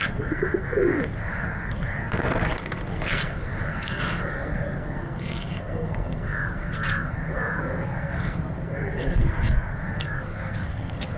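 Domestic pigeons cooing briefly near the start, while other birds give harsh, repeated calls throughout. A short burst of clattering comes about two and a half seconds in.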